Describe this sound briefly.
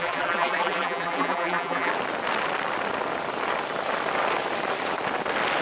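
DJI Phantom 4 quadcopter's propellers running in steady hover flight, picked up from just beneath the drone.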